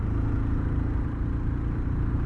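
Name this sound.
motorcycle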